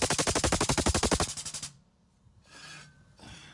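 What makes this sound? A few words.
jack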